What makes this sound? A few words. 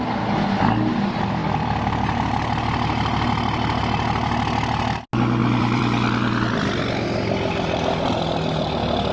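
diesel truck engine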